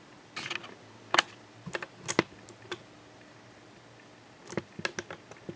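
Scattered, irregular clicks of a Lenovo ThinkPad E545 laptop's keys and buttons being pressed. They come in a group of quick presses from about half a second to three seconds in, and a second group near five seconds.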